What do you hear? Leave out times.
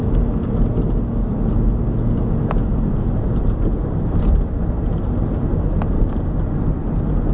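Steady road noise of a car driving at speed, heard from inside the car: a low tyre and engine drone with a few small clicks and rattles.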